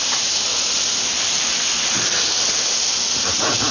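Potatoes and onions frying in a pan, giving a steady sizzle.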